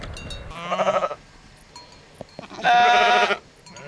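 Sheep bleating: two quavering bleats about two seconds apart, the second louder, then a fainter call near the end.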